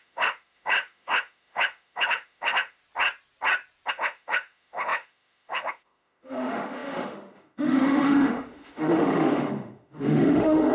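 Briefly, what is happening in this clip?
Meerkat calls.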